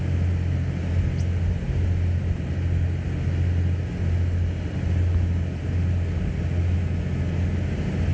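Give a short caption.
Motorboat engine running steadily at speed, a deep continuous drone, with the rush of the churning wake.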